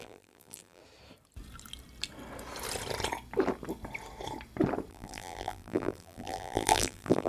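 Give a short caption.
Close-miked mouth sounds of someone drinking from a glass: a few small clicks.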